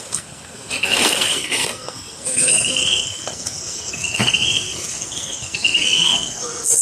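Dry leaves rustling and wooden sticks scraping as hands set the stakes and crossbar of a stick snare, loudest about six and a half seconds in. Behind it an insect, cricket-like, gives about five short pulsed chirps.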